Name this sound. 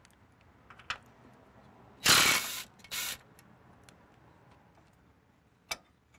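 impact driver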